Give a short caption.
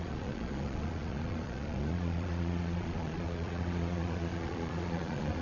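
Steady low hum with a hiss of moving air from running refrigeration and ventilation equipment, such as a walk-in cooler's evaporator fans. The hum swells and eases slightly but never stops.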